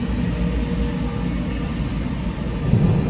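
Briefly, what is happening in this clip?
Steady low rumble of a car heard from inside its cabin as it creeps forward.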